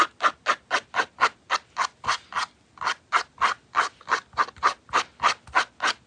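Edge of a plastic credit card scraping quick strokes into wet watercolour paint on paper, about four short scrapes a second, with a brief pause a little before the middle.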